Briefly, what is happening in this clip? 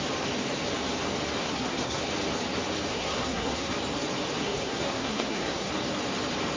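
High-voltage arcing across the inside of an LG plasma display panel, fed about 2 kV from two stacked microwave-oven transformers, with the hum of the transformers: a steady, even buzz and crackle.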